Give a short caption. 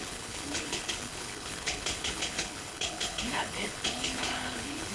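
A spatula knocking against the rim of a stainless steel stockpot.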